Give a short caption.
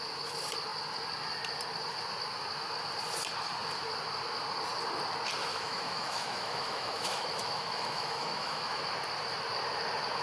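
Steady, high-pitched chorus of insects in the forest, with a few sharp clicks now and then.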